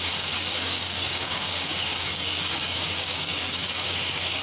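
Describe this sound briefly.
Steady hiss of a TIG welding arc running a pass on a carbon steel pipe joint, with a low hum underneath.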